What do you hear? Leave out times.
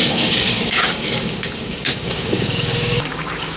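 Metal spatula stirring a thick pig's-blood stew in a wok: the liquid sloshes, and the spatula gives a few sharp scrapes and clicks against the pan. The stew is being stirred continuously so the blood does not curdle.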